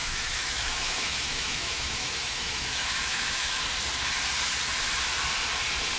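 Floured cube steak sizzling steadily as it browns in a hot skillet of oil, a little louder in the second half.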